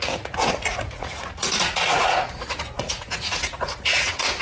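Hands working the wing of a Tannus Armor foam tire liner into a fat-bike tire and rim: irregular scraping and rubbing bursts of rubber and foam against the rim, strongest about one and a half seconds in and again near the end.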